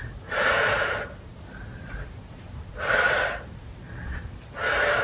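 A woman breathing hard from exertion during an abdominal Pilates exercise: three separate breaths, about two seconds apart, with near silence between them.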